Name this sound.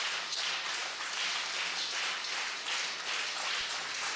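clapping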